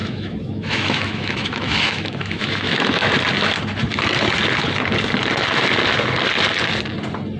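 Paper burger wrapper being crumpled into a ball by hand: a crackling that starts about half a second in and stops about six and a half seconds in.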